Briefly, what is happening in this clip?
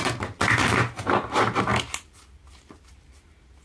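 A deck of oracle cards handled and shuffled by hand.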